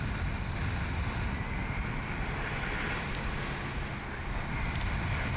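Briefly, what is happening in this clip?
Wind buffeting the microphone of a GoPro HD Hero 960 carried aloft on a parasail: a steady rush of noise, heaviest in the low end, with no break.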